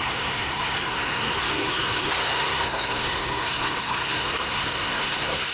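Felt kinetic sculpture moving as it is touched: a faint steady whine under two short hissing rustles, a weak one about two and a half seconds in and a louder one near the end.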